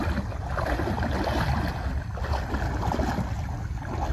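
Water sloshing and swishing around a man wading through a fast-flowing river, coming in irregular surges.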